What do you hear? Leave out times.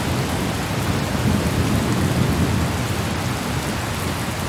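Steady rain with thunder.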